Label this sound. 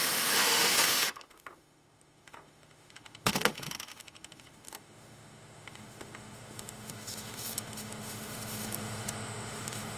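jigsaw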